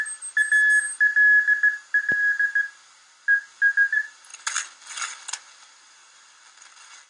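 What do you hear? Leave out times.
Morse code (CW) signal coming through a 4SQRP Ozark Patrol regenerative receiver: a high beat-note tone keyed on and off in dots and dashes, its pitch easing slightly lower as it goes.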